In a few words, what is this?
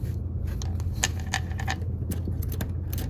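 connector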